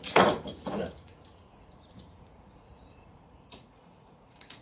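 A brief loud scraping, rustling burst of handling noise from work at the door cill, then quiet with two sharp clicks near the end. A bird chirps faintly once, about halfway through.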